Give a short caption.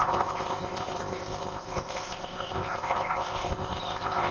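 DJI Phantom 3 Pro quadcopter hovering, its propellers giving a steady hum of several tones over a hiss.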